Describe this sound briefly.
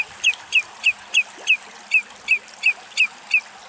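Common redshank calling: fast runs of piping notes and single down-slurred whistles.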